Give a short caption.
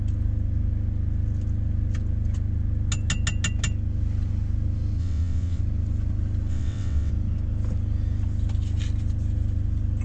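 Steady low drone of an idling diesel engine under the cab.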